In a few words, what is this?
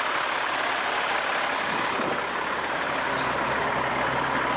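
truck engine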